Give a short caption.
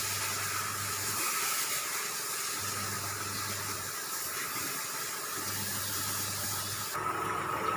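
A diesel machine engine runs while steel excavator track links clank.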